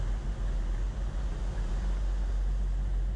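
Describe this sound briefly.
Vehicle driving steadily along beach sand, picked up by a camera mounted outside on its hood: a continuous low rumble of engine, tyres and wind with no breaks.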